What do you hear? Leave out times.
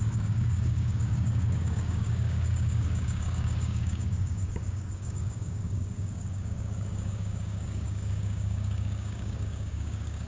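Outdoor background rumble: a steady low rumble that slowly fades.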